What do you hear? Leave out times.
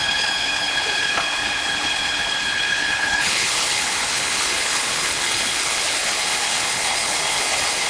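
Water-cooled diamond blade of an automatic cross-cutter sawing through a granite slab: a steady grinding hiss over a high whine.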